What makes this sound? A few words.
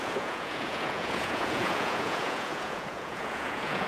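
waves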